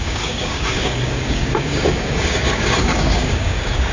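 Bench stone rubbed back and forth along a chainsaw bar's steel rails, a light scraping of stone on metal, with a few short sharp sounds in between. The stroke smooths off the burr left from filing the rails.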